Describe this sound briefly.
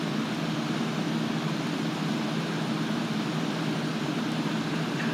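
An air conditioner running with a loud, steady low hum and rush of air that does not change.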